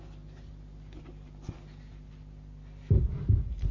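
A faint steady hum, then about three seconds in several dull thumps in quick succession as the Fractal Design Define R4's bitumen-lined side panel is handled and laid down.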